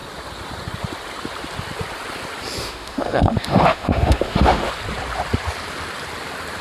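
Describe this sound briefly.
A small brook running over rocks between snowbanks, a steady rushing of water.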